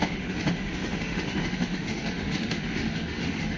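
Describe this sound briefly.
Freight train of tank wagons and covered hopper wagons rolling past: a steady rumble of wheels on rail, with repeated clicks as the wheels cross rail joints.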